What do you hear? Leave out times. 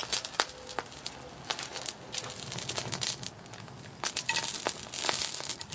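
Burning magnesium powder packed around a phone on a block of dry ice, crackling and popping with irregular sharp snaps.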